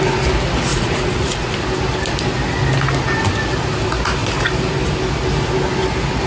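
Hands handling an Apple Watch's paper and cardboard packaging and its charging cable: scattered light taps and clicks, the sharpest about four seconds in, over a steady low hiss.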